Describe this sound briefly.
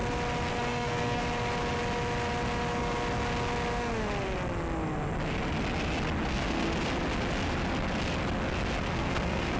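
Homemade foam RC plane's motor and propeller whining steadily, heard from the plane's onboard camera under heavy wind rush.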